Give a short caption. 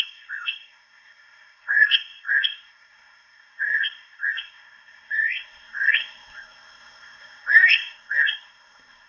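Elegant crested tinamou calling.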